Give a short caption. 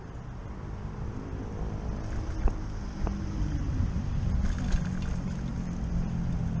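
Riding a Lime hire bike: steady rolling and wind noise on the bike-mounted microphone.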